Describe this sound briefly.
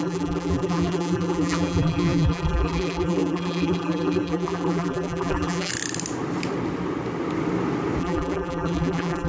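Unboxing handling noise: a shrink-wrapped retail box being handled and cut open, with several short crinkles and rustles of plastic film.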